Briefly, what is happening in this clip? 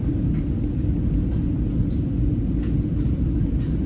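Steady low rumble of an NJ Transit Comet V passenger coach running at speed, heard from inside the car, with a few faint ticks over it.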